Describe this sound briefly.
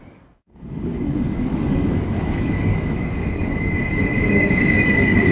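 Train running past at close range.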